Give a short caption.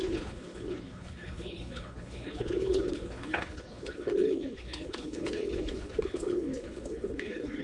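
Pigeons cooing.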